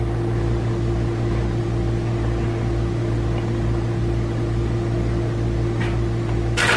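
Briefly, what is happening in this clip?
A steady mechanical hum, like a running appliance or fan, holds one pitch throughout.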